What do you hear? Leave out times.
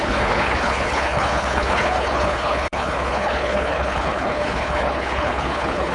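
Electric rope shovel and a Caterpillar 777D diesel haul truck working together, a steady heavy machine hum with a constant whine.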